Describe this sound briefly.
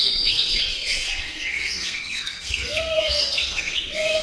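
Several caged songbirds singing at once: a dense stream of overlapping quick whistles, chirps and arching phrases with no pause, with a few lower whistled notes among them.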